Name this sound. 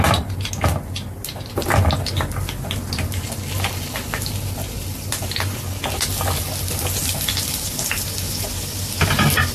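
frying vegetables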